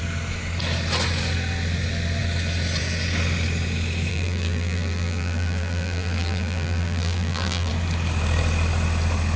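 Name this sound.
engine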